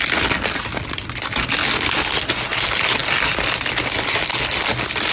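Plastic packaging bag crinkling and crackling as it is handled and pulled open.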